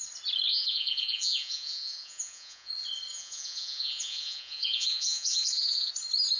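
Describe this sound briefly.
Songbirds singing: a string of quick, high, varied chirping phrases with short pauses between them, over a faint steady hiss.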